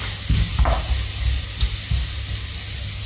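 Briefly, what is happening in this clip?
Diced artichoke stems and leeks frying in a nonstick frying pan with a steady, quiet sizzle. A wooden spoon stirs them in irregular bouts, scraping and knocking against the pan.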